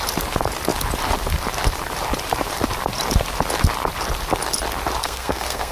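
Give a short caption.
A horse's hooves walking on a dirt trail: a steady run of irregular clip-clop steps, with wind rumbling low on the microphone.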